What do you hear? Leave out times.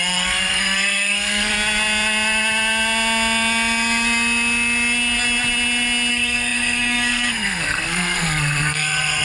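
Two-stroke racing kart engine at full throttle, its note climbing steadily along the straights.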